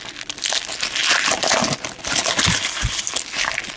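Foil trading-card pack wrapper being torn open and crumpled by hand: an irregular run of crinkles and crackles.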